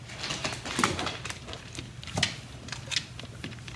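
A yellow Labrador's claws clicking and skittering on a hardwood floor as it runs about: an irregular run of taps, with a couple of louder ones.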